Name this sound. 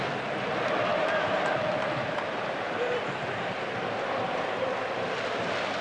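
crowd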